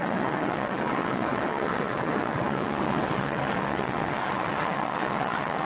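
Ride-on miniature railway train running along its track: a steady, continuous noise of the wheels on the rails.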